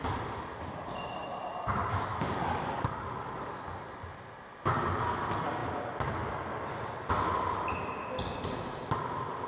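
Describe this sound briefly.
Wallyball rally in an enclosed racquetball court: the rubber ball is slapped by hands and bounces off the walls, about a dozen sharp smacks at irregular intervals, each with a ringing echo. A few short sneaker squeaks on the hardwood floor come between them.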